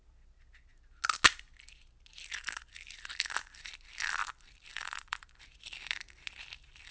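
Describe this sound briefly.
A silver-painted ball crushed in a fist.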